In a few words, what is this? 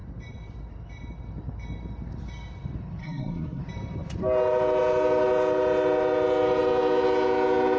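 freight train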